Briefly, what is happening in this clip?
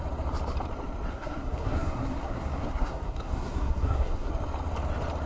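Motorcycle ridden slowly over a rough gravel dirt track, its engine running at low speed with a steady low rumble.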